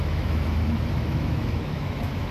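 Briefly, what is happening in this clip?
City bus heard from inside the cabin: the engine runs with a steady low rumble as the bus idles and pulls away.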